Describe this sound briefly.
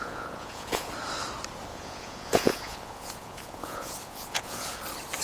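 A few light clicks and knocks from a carbon fishing pole being handled and shipped out.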